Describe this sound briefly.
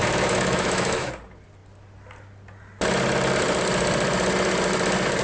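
Singer sewing machine stitching a folded hem on a fabric pocket, in two runs.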